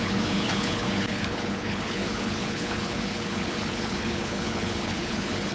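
Steady hum and hiss of kitchen machinery, with a few faint clicks about half a second in; the hum eases slightly near the end.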